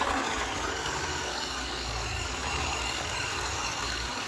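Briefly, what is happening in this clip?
Toy remote-control racing car driving across a tiled floor: a high whine that rises and falls in pitch again and again as the car speeds up and slows down.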